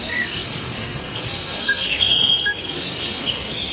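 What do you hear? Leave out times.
Birdsong ambience.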